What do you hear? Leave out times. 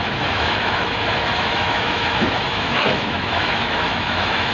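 Machinery engine running steadily.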